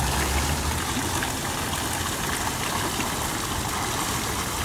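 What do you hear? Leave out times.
Tiered park fountain running steadily: water jetting up and splashing down off the rim of the bowl into the basin, a constant rain-like rush with a low, uneven rumble underneath.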